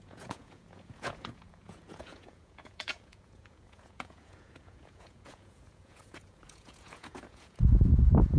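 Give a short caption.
A hiker's footsteps on a rocky forest trail: faint, irregular crunches and taps.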